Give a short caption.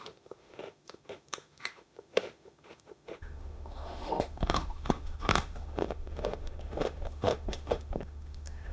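Close-miked biting and chewing of a wet chunk of chalk: sharp crunches with softer chewing between them.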